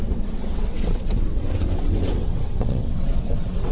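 Cabin noise inside a Range Rover Evoque being driven: a steady low rumble of engine and road.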